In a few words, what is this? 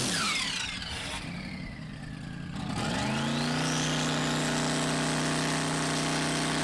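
car engine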